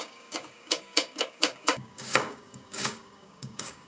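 Kitchen knife chopping carrot on a plastic cutting board: a run of sharp knocks, about three a second, coming quicker for a moment between one and two seconds in.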